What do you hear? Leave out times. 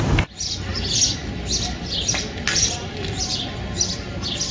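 Songbirds chirping and singing: many short, sharp, high-pitched calls repeating in quick succession.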